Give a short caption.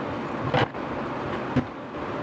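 Irregular clicks, knocks and clatter of hand tools, small screws and plastic casing as a cassette boombox is taken apart and its speakers are pulled out, over a steady background hiss and rumble.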